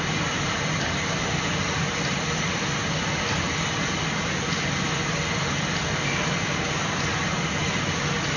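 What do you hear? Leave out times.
Rotogravure printing press running: a steady machine drone with a low hum.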